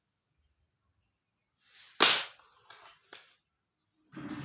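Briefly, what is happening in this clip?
Plastic audio cassette cases clacking as they are picked up and put down one after another.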